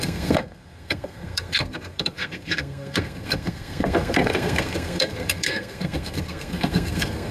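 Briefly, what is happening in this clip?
Irregular metallic clicks, clinks and scrapes of a socket wrench turning and knocking against the mounting nuts and bolt of a van's clutch master cylinder.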